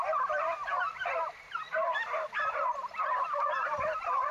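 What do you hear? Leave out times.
A pack of beagles in full cry, many hounds giving tongue at once in a continuous chorus of baying, as they hunt a scent.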